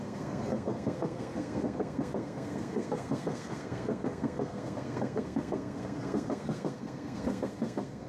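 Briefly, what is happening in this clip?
Diesel freight train, a DD51 leading a pair of DF200 locomotives, running through a station while slowing: first the locomotives' engine drone as they pass.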